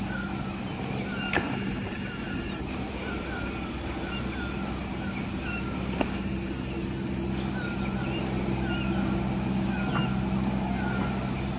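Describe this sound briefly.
Brown bullfinch calling.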